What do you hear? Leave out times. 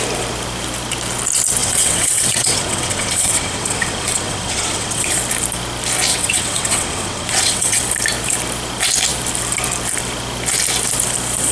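Lemon halves being squeezed by hand over a glass measuring cup: many short wet squishes of the pulp, with juice dripping into the glass.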